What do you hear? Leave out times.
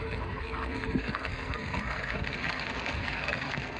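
A child's battery-powered ride-on toy motorcycle rolling over loose gravel: its plastic wheels make a steady crunching noise full of small crackles.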